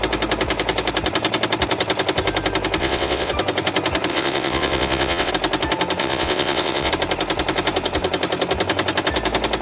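Domestic sewing machine with a hopping foot stitching fast and steadily in free-motion quilting, a rapid even clatter of needle strokes, which stops abruptly near the end.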